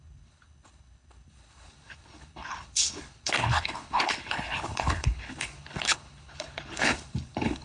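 Small clear plastic bag crinkling and crackling as it is pulled open and a watch is slid out of it. The crackles are irregular, beginning about two and a half seconds in, with a sharp snap just after.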